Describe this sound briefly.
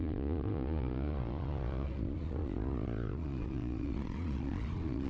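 Single-cylinder trail motorcycle engine running during a ride, its pitch rising and falling several times with changes of throttle.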